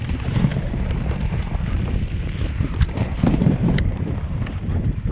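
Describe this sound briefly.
Tri-wheel inline skate wheels rolling over paving slabs: a steady rough rumble with a few sharp clacks, and wind buffeting the microphone.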